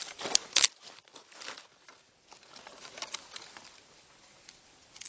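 Dry twigs and split sticks being handled and laid onto a small kindling fire: crackling and rustling, with a few sharp snaps at the start and about half a second in.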